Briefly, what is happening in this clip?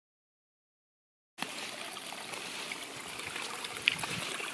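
A small mountain stream trickling and splashing over slate ledges.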